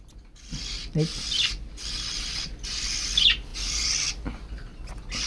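Budgerigar chick making raspy, hissing calls in short runs while held in the hand, with a few brief high squeaks.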